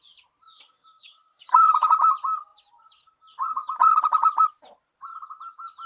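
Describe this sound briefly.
Zebra dove (perkutut) cooing: a dozen or so phrases of fast, staccato coos with short pauses between them. A rapid, softer high chirping runs behind the coos.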